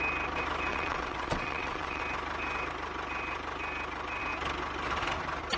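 Vehicle reversing alarm beeping about twice a second over a steady engine sound, as the toy tractor backs up its trolley. The beeping stops about four and a half seconds in, while the engine sound runs on.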